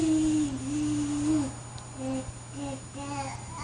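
Baby's voice: one long, slightly falling hum-like note, then a few short babbling syllables.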